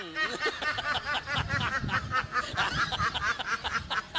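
Rapid, continuous snickering laughter in quick short bursts.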